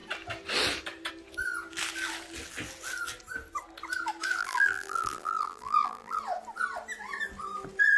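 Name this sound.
puppy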